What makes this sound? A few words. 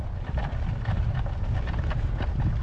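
wind noise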